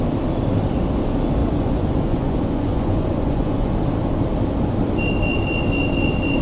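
Steady hum of a Hong Kong Light Rail Phase 5 car standing at a stop with its doors open. About five seconds in, a steady high warning tone starts and keeps sounding: the door-closing warning just before the doors shut.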